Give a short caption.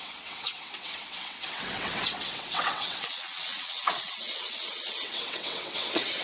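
Kitchen towel rewinding machine on a tissue converting line.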